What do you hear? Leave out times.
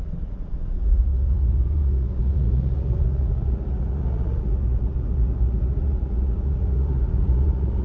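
Car engine and tyre rumble heard from inside the car.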